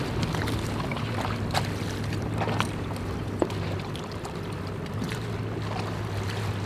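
Outboard motor idling with a steady low hum, under wind and choppy water, with a few light clicks.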